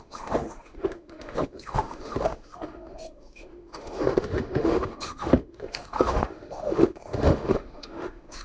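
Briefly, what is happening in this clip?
Biting and chewing a hard, frost-coated blue ball of food.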